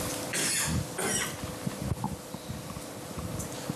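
Someone coughing, two short coughs about half a second and a second in, followed by a single sharp knock about two seconds in.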